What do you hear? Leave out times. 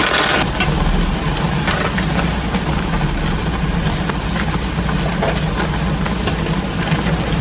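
Tomato sauce simmering in a frying pan on a gas stove, under a steady low hum.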